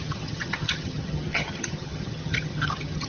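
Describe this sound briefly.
A bare hand squishing raw chicken pieces through a wet marinade in a glass bowl: faint, irregular wet squelches and small clicks.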